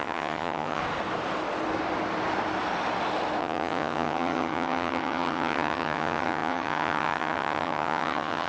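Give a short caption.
Motorway traffic: lorries and cars driving past, a steady roar of tyres on the road that swells and dips as each vehicle passes.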